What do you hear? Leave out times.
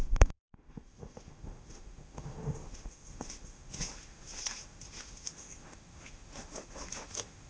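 Footsteps splashing and sloshing through shallow water on a lane, trainers treading through it in uneven splashes.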